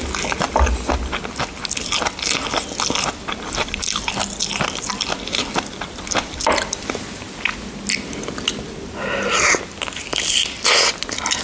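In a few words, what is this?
chewing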